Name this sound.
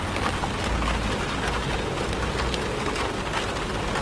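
rain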